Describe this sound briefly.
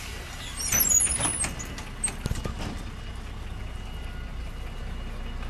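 MAZ-105 city bus at a stop, its diesel engine running with a low rumble.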